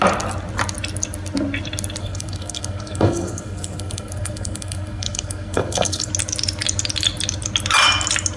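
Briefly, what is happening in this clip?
Cooking oil heating in a wok.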